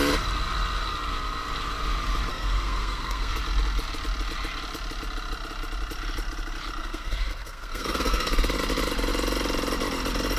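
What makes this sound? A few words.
dirt bike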